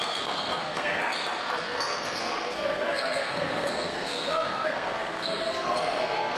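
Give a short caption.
Basketball game sounds in a large, echoing gym: sneakers squeaking sharply and briefly on the hardwood court again and again, and a ball being dribbled, over a constant murmur of crowd voices.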